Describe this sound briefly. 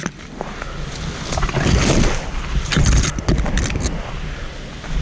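Handling noise from a camera carried by someone running through dense forest undergrowth: irregular rustling and scraping as leaves and branches brush past, with knocks and footfalls jolting the microphone.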